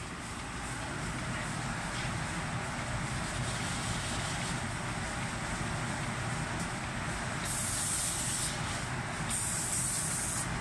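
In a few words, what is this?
paint sprayer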